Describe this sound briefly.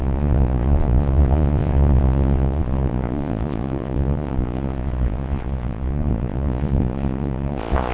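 Wind buffeting the microphone aboard a catamaran under way at sea.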